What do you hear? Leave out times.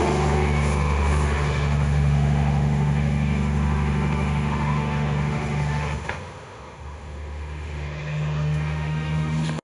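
Heavy diesel truck engines running under load.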